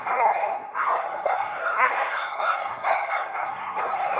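Dogs barking and yipping without a break.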